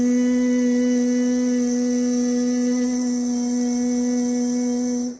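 A woman's voice buzzing out one long, steady 'zzz' on a single held pitch, the exhale of a diaphragmatic-breathing vocal warm-up. It stops shortly before the end.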